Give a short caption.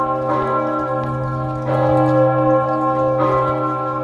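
Augustin, a very large swinging church bell and the third largest in the Czech Republic, being rung.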